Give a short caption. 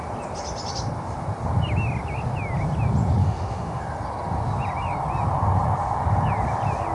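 Small birds chirping now and then over steady outdoor noise.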